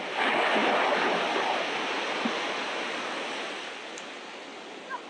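An ocean wave breaking on the beach about half a second in, its surf washing in and slowly fading away over the following seconds.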